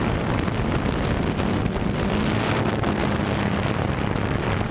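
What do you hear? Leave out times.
Quadcopter's electric motors and propellers whirring in flight, heard close up from the onboard camera: a steady hum whose pitch shifts slightly now and then, with wind noise on the microphone.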